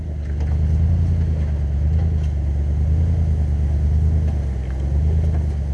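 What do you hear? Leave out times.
Lexus GX 470's 4.7-litre V8 engine pulling at low speed over a snowy trail, its hum swelling and easing with the throttle and rising briefly past the midpoint.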